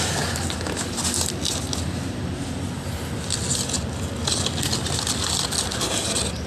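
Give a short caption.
Paper-tube stick rockets rustling and clicking against each other and the cardboard box as they are handled, with scattered light knocks over a steady low hum.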